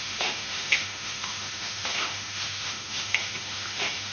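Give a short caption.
Onions, garlic and ginger sizzling in coconut oil in an unglazed clay pot (manchatti).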